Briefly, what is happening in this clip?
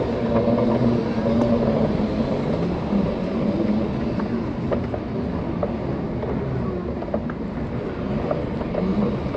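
Off-road Segway rolling along a dirt forest path: its big knobbly tyres run over the ground and the hum of its electric drive motors drifts up and down with speed.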